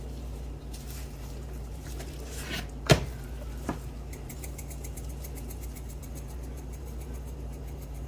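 Spice jar shaken over a raw chicken: a fast, faint rattle of dried seasoning in the later part, after a single sharp knock about three seconds in and a lighter click just after. A steady low hum underlies it all.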